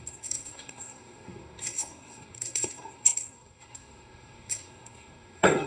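Light metallic clinks of two steel bowls knocking together, half a dozen separate clinks, as chopped boiled bamboo shoot is scraped out of one bowl into rice batter in the other. A duller knock comes near the end.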